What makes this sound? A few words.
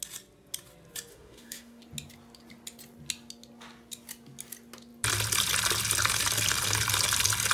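water tap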